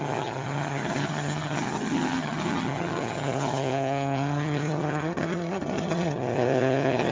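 Subaru Impreza rally car's turbocharged flat-four engine accelerating hard past at full load, its note climbing, with a sharp drop in pitch at an upshift about five seconds in and another about a second later, then pulling away.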